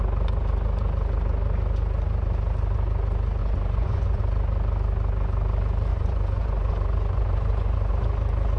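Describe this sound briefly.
1959 Fordson Power Major's 3.6-litre four-cylinder diesel engine running steadily under load as the tractor pulls a three-furrow mounted plough through the soil.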